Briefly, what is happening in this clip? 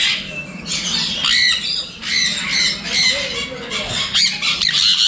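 Many caged parrots, mostly sun conures, screeching loudly and without a break, with shrill calls piling over one another.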